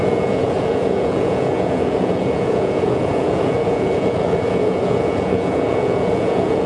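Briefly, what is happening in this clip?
Homemade naturally aspirated propane burner firing a foundry furnace on its first firing: a steady, even rushing roar of the flame, with a faint high whistle held throughout.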